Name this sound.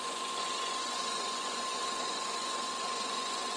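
lathe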